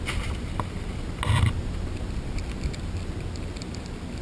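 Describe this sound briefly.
A few faint knocks and rustles of handling.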